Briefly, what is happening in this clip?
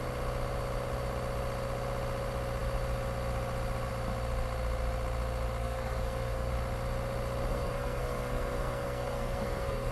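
Skoda Octavia 1.9 TDI's four-cylinder turbodiesel engine running steadily at low load as the car drives, over a low road rumble.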